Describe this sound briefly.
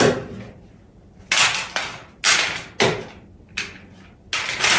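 Pneumatic nail gun firing nails into wooden boards, in pairs.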